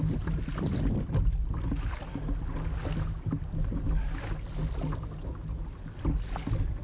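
Wind buffeting the microphone in a steady low rumble, with water sloshing and slapping against a plastic kayak hull in irregular surges about once a second as a hooked fish tows the kayak along.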